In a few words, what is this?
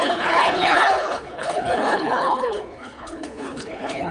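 crowd chatter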